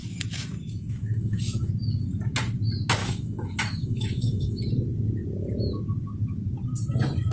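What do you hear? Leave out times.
Rural yard ambience: a steady low rumble with scattered short bird chirps and a thin, steady high whine.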